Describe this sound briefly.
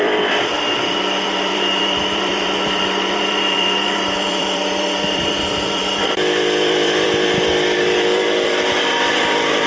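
Tormach PCNC 1100 CNC mill cutting steel with an end mill under high-pressure flood coolant: a steady spindle and cutting whine over the hiss of coolant spray.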